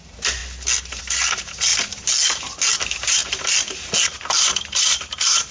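Hand ratchet clicking in about a dozen short runs, roughly two a second, as a bit socket on an extension backs out a transmission filter bolt.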